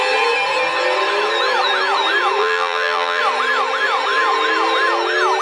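Several weather alert radios sound their hurricane-warning alarms together, overlapping: a steady tone near 1 kHz with lower gliding tones under it. About a second in, a fast siren-like whoop joins, repeating about three times a second.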